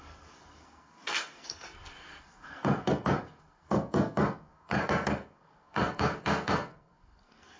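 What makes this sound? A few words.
knocking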